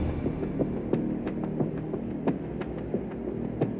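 A steady low hum with sharp short clicks scattered through it, a few each second at irregular intervals.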